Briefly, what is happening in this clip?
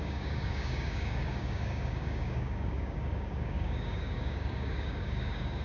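Kenworth T800 semi's Cat diesel engine running with a steady deep rumble as the truck rolls slowly.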